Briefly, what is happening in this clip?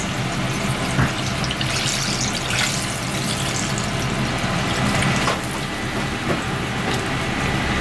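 Battered fish and a green pepper deep-frying in hot oil, a steady bubbling sizzle, over a constant low hum, with a few light clicks.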